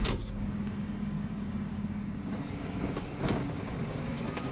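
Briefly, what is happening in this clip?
Tractor engine running steadily, heard from inside the closed cab as a constant drone with a low hum.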